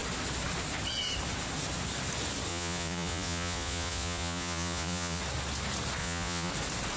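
Steady hiss of outdoor background noise, with a few faint scattered ticks and a brief high chirp about half a second in.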